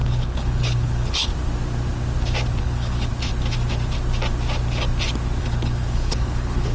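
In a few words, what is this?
clicking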